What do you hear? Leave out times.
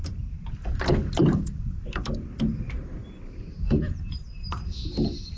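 Small waves slapping against an aluminium boat's hull, heard as a string of irregular knocks and clicks over a low wind rumble.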